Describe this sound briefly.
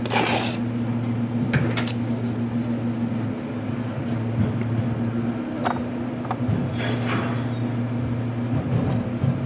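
Toy garbage truck play: light clicks and clinks from a First Gear front-loader model and its Curotto Can being worked by hand, with a small cart tipped into the can.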